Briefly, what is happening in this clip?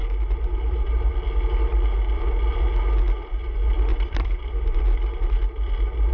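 Steady rumble and rush of a road bicycle riding in city traffic, heard from a camera on the handlebars: wind on the microphone, tyre and road noise, and nearby car traffic. A few sharp clicks or knocks cut through at irregular moments, typical of the bike and camera mount jolting over bumps in the road.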